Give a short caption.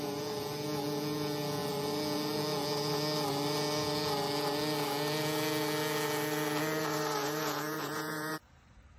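Stihl string trimmer engine revving unevenly just after starting.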